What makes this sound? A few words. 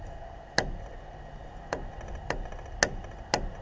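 clicks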